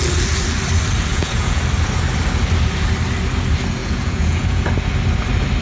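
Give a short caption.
Model train running on its track: the motor and wheels make a steady low rumble.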